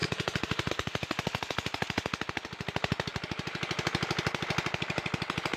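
12 hp single-cylinder diesel engine running steadily under load, driving an irrigation water pump, with a fast even exhaust knock of about a dozen beats a second. The water gushing from the pump outlet adds a steady splashing rush.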